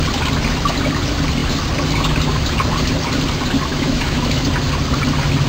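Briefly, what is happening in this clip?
Mountain stream running steadily, a continuous rush and trickle of flowing water.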